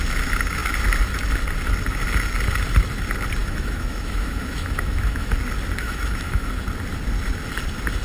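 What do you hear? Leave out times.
Skis sliding over packed snow with a steady hiss that swells a little mid-way, over a low rumble of wind on the microphone.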